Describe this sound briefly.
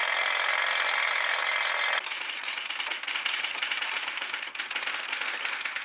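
Dense, rapid mechanical clattering like a fast typewriter or rattle.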